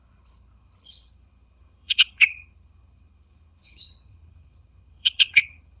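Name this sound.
bulbul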